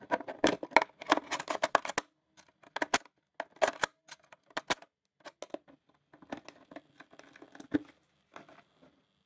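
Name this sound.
clicking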